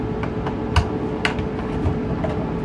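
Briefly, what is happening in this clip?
A hand screwdriver undoing screws from the plastic back casing of an Audi TT MK1 instrument cluster: scattered small clicks and taps of the tool, screws and plastic.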